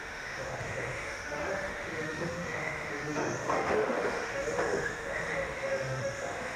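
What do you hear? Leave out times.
Electric 1/10 RC touring cars with 17.5-turn brushless motors racing, giving a high whine that rises in pitch again and again as the cars accelerate out of the corners, over the steady hum of tyres and hall noise.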